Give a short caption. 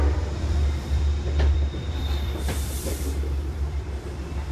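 Metro-North Hudson Line passenger train rolling past along the platform: a low rumble that slowly fades, with clicks from the wheels.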